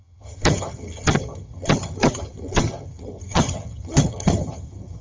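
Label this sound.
pigeon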